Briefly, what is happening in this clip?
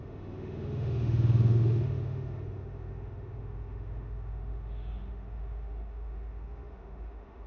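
Steady low rumble of passing traffic.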